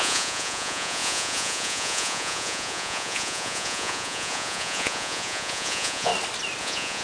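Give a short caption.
Steady outdoor hiss of water, like rain or running water.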